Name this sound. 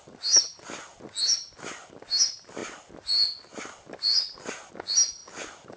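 foot pump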